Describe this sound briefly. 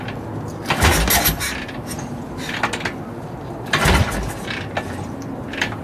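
Repeated kick-start attempts on a 1961 Harley-Davidson XLCH Sportster's Ironhead V-twin.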